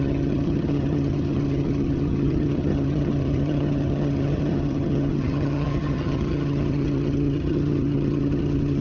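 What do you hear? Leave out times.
Motocross bike engine running hard as it is ridden, the note shifting in steps and swooping up and down.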